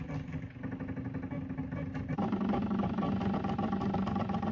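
NEJE desktop laser engraver running as it burns a stencil: a steady machine hum that grows louder about two and a half seconds in, with a run of short ticks as the laser head steps across the design.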